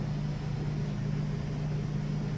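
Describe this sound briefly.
Room tone of a large gymnasium held in silence: a steady low hum.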